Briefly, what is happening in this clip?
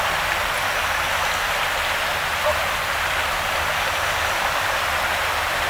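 Yarra River water flowing in a steady rush.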